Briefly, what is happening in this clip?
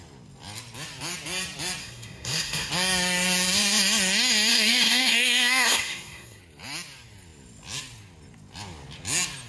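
RC car's Taylor 35cc case-reed two-stroke engine revving up and down as the car is driven. There are four loud runs at high revs, with quieter stretches between where the engine drops back and fades.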